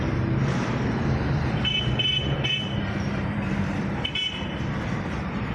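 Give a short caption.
Road traffic passing close by, with the steady hum of engines as a container truck goes past.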